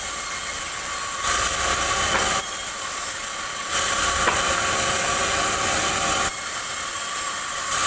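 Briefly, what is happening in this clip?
Bandsaw mill running while its blade cuts through a rubberwood log in repeated passes.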